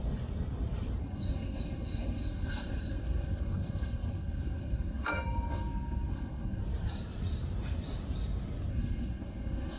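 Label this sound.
barbell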